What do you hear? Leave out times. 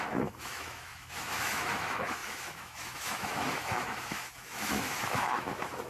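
A soapy HDX sponge squeezed and kneaded by gloved hands in thick suds.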